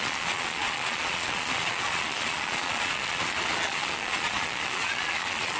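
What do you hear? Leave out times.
Steady rain falling, an even hiss.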